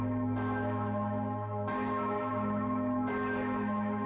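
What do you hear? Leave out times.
Large church bell tuned to A-flat (As°), cast by Eschmann, swinging alone.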